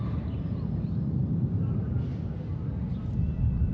Wollankstraße, Berlin, Deutschland - Wollankstraße 57A-D, Berlin - backyard facade with balconies, airplanes
Wollankstraße 57A-D, Berlin - backyard facade with balconies, airplanes.
The day after I met Roberto, Toni and Tyson here, three yound teenagers from the neigbourhood. Two of them turned out to be astonishingly skilled beat box artists.
[I used the Hi-MD-recorder Sony MZ-NH900 with external microphone Beyerdynamic MCE 82]
Wollankstraße 57A-D, Berlin - Hinterhoffassade mit Balkons, Flugzeuge.
Einen Tag später traf ich am selben Ort Roberto, Toni und Tyson, drei Jungs aus der Nachbarschaft.
[Aufgenommen mit Hi-MD-recorder Sony MZ-NH900 und externem Mikrophon Beyerdynamic MCE 82]